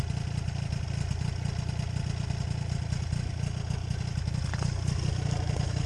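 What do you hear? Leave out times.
Snowmobile engine idling steadily close by, with a few faint clicks over it.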